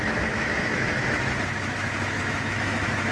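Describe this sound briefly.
Standby generator set's engine running steadily under no electrical load, a constant loud drone with a strong high-pitched component.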